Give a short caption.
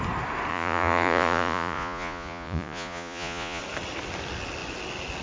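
Wind buffeting the microphone while cycling.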